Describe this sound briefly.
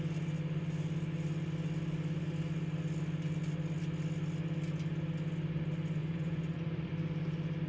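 Microwave oven running with an aerosol deodorant can inside, a steady electrical hum.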